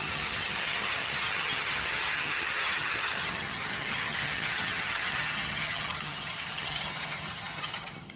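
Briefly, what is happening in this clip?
HO scale model trains running on sectional track: a steady rushing rattle of wheels on rails that swells and fades several times as the cars pass close by.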